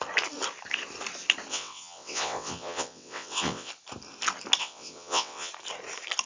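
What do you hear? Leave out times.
Close-miked eating: two people biting and chewing steamed momos and crisp pani puri, a dense run of short wet smacks and clicks with some crunching.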